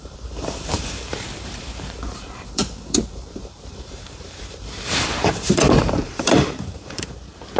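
Ford Thunderbird door being shut with a heavy, low thunk near the end, after a couple of light clicks and a few knocks a few seconds earlier.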